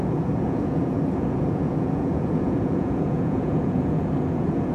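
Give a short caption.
Steady in-flight cabin drone of an Airbus A321-231 heard from a window seat: IAE V2500 engine hum and airflow noise, with a few faint steady tones in the drone.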